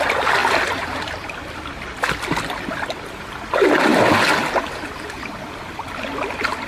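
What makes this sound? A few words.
water splashing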